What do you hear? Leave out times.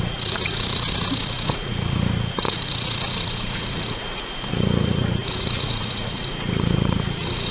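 Domestic cat purring steadily and close.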